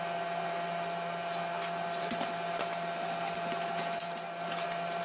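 Steady machine whir with a constant high whine, broken by a few light clicks and taps of handling.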